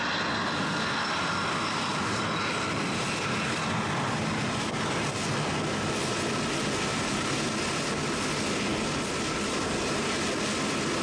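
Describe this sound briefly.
Air France Airbus A380's four Engine Alliance GP7200 turbofans running at taxi power as the jet rolls slowly past. It is a steady jet noise with a thin, constant whine, holding an even loudness throughout.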